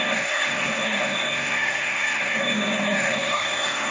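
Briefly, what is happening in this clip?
Dirt Devil Simpli Stick stick vacuum running steadily while being pushed over the floor: a constant motor whine over rushing suction air.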